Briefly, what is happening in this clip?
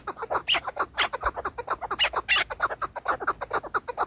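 Chukar partridges calling.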